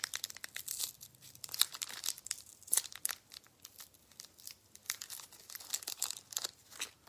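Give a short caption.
Crinkly plastic parts packaging handled in the fingers.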